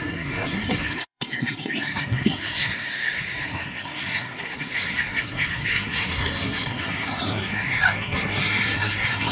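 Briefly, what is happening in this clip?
Many birds calling over one another in a steady, dense chatter.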